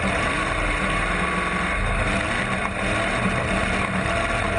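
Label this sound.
dragster engine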